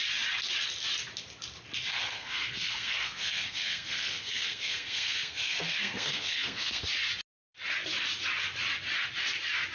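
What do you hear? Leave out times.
Small plastic hand brush scrubbing a wet, soapy concrete floor in quick back-and-forth strokes.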